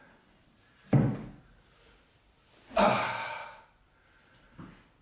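Two loud hollow thumps about two seconds apart, the second ringing on a little longer, as a large plastic watering can is set down on a wooden table and a person sits down behind it. Two lighter knocks follow near the end.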